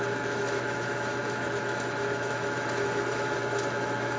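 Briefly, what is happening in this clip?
Benchtop drill press motor running at a steady speed, spinning a magnet-array tool demagnetizer in its chuck, with a steady hum.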